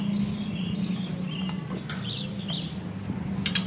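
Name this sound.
bird in cage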